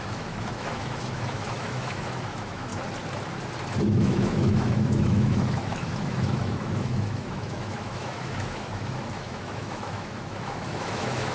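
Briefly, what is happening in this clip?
Steady rain falling.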